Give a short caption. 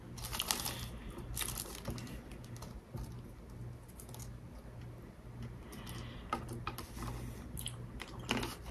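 Near quiet, with scattered faint crinkles and clicks from a foil snack wrapper and chocolate-coated biscuit sticks being handled and gathered into a bundle.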